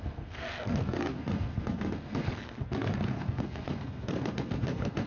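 Small fireworks and firecrackers crackling and popping in a dense, irregular run of loud snaps, over the chatter of a street crowd.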